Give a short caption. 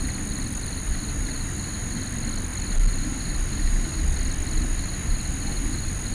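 Night insects chirring in steady high-pitched drones, one of them pulsing rapidly, over a steady low rumble with a few low thumps.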